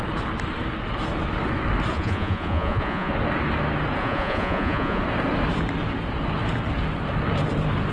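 Steady wind rush and rumble on the camera microphone of a moving bicycle, with a few light clicks.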